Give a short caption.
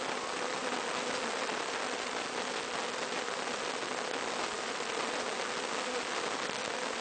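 Honeybee swarm buzzing steadily, a dense hum of many bees, with a few faint ticks.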